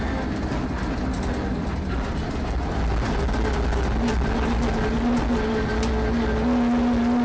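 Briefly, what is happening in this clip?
Peugeot 306 RWD rally car's engine heard from inside the cabin, pulling hard on a gravel stage.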